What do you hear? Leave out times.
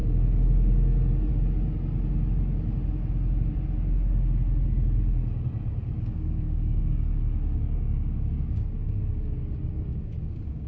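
Truck engine and road noise heard inside the cab as a steady low rumble while driving.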